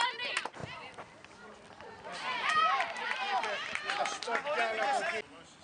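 Players' voices shouting and calling out on a football pitch, several at once, from a little past two seconds in to near the end, after a few sharp knocks in the first second.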